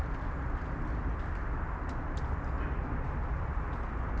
Piramida, Maribor, Slovenia - frozen drops
frozen drops on their way through tree crowns when leaves were bright orange, accompanied with highway traffic 100 meters below